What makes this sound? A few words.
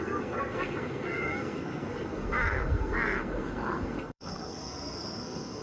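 birds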